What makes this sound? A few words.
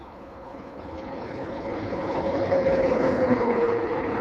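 freight train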